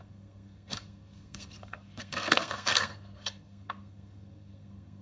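Metal teaspoon scooping caster sugar out of a paper bag and tipping it into a ceramic mixing bowl: a few light clicks and taps, with a short burst of scraping and rustling about two seconds in.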